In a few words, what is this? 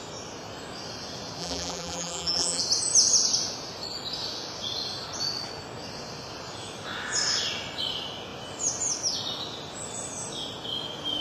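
songbird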